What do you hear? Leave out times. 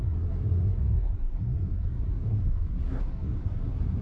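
Steady low rumble of engine and road noise inside the cabin of a Hyundai Alcazar diesel SUV cruising on a highway.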